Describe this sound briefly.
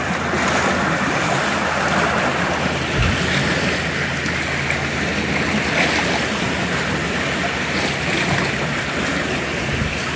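Small waves lapping and splashing against shoreline rocks, with wind buffeting the microphone.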